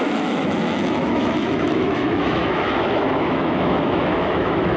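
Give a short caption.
Jet noise from a Boeing F/A-18E/F Super Hornet's twin turbofan engines as the fighter banks through a tight turn overhead: a loud, steady rushing roar.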